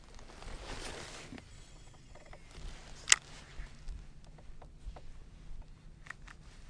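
Wind buffeting the microphone over choppy water, with a few sharp clicks from the fishing rod and reel being handled, the loudest about three seconds in.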